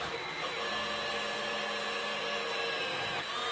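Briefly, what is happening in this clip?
Handheld electric drill running under load, a 4 to 4.5 mm bit boring a pilot hole through two layers of the lawnmower's sheet-steel deck and handle bracket.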